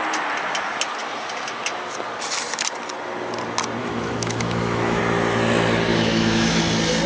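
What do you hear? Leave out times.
Road traffic going by: a broad tyre hiss.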